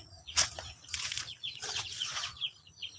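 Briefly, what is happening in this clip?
Chickens clucking softly over continuous high, rapid chirping, with a few sharp knocks along the way.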